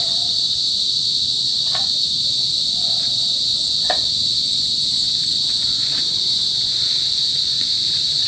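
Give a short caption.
Steady, high-pitched chorus of insects such as crickets.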